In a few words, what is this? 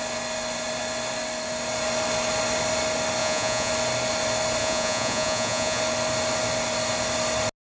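bee vacuum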